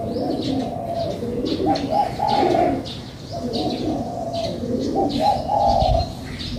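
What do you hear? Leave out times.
A dove cooing over and over in short runs of low coos. Faint chirps of small birds sound behind it.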